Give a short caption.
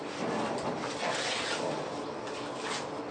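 Large banana leaves being cut and handled on the ground.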